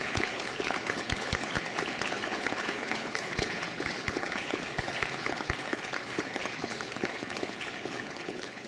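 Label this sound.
applause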